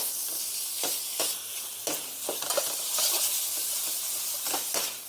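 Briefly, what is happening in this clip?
Beef and chilli paste in oil sizzling in a hot wok over a gas flame, with frequent short scrapes and clinks of a metal ladle against the wok as it is stir-fried.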